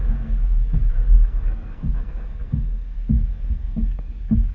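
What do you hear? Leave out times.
Water slapping against a kayak hull, heard as a steady low rumble with many irregular low thumps.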